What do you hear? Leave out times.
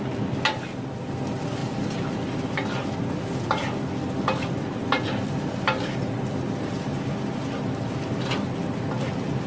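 Metal spatula scraping and clinking against an iron wok as egg fried rice is stir-fried.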